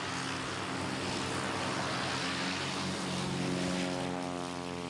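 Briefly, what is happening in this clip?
Piston engines and propellers of several small aerobatic biplanes at full power on a formation takeoff run: a loud, steady propeller drone.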